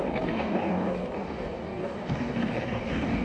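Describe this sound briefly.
G-gauge live-steam garden-railway locomotive running with its train.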